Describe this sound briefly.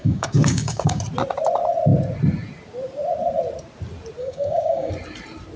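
A bird calling in the background.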